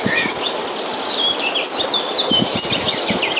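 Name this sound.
bird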